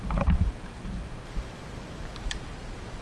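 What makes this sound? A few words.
climbing gear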